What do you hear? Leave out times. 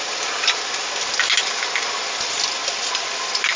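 Scattered light clicks and taps of small wooden squares and a wooden dowel knocking together as they are handled and slid onto the dowel.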